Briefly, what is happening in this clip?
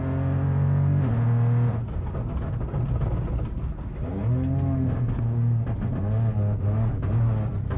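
Opel Corsa Rally4's 1.2-litre turbocharged three-cylinder engine heard from inside the cockpit, driven flat out: the revs climb and fall back again and again through sequential gear changes. There are brief lifts off the throttle.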